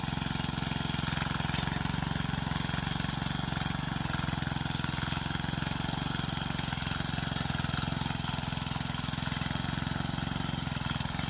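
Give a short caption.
Small engine of a walk-behind rotary tiller running steadily as it churns through soil.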